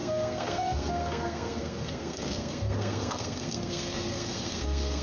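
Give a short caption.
Soy-glazed chicken skewers sizzling over glowing charcoal, with a steady hiss and scattered sharp crackles.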